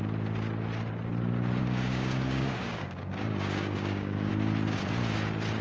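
TVS Raider 125's single-cylinder engine running through an aftermarket exhaust while the bike is ridden, a steady exhaust note that dips briefly about three seconds in and again near the end. A rush of wind noise lies under it.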